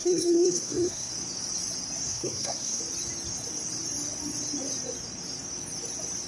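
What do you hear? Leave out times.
Low, wavering bird calls repeating several times, over a steady high-pitched hiss.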